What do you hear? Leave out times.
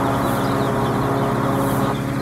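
A large flock of young chicks peeping continuously, over a steady low hum.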